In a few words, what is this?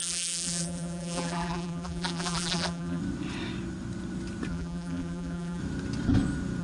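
machine hum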